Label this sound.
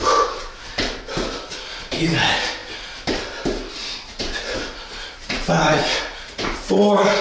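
breathing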